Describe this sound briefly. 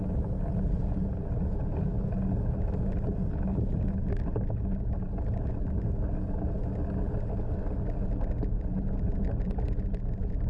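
Bicycle riding on gravel at speed: a steady rush of wind buffeting the microphone over the rumble of tyres rolling on gravel, with scattered small clicks and crackles.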